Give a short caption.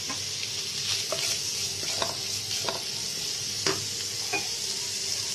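Shredded chicken and spices sizzling in a non-stick frying pan as a spatula stirs them: a steady frying hiss.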